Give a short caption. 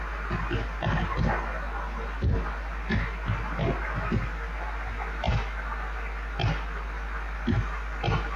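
Computer keyboard keys being typed slowly and unevenly.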